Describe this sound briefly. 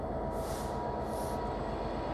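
A GB Railfreight Class 66 diesel locomotive, with its two-stroke EMD V12 engine, running as it hauls a freight train of covered hopper wagons past, together with wheel and wagon running noise and a steady wheel squeal.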